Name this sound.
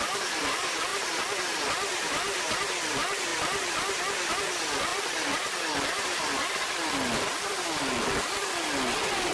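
motorcycle exhaust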